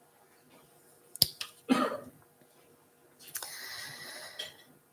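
Handling noise at a lectern: a sharp click about one and a half seconds in, a short rustle just after, then a softer rustle lasting about a second.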